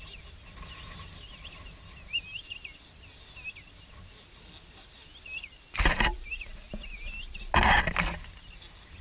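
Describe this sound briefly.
King penguins calling in a colony: faint, wavering calls over a low wind rumble on the microphone.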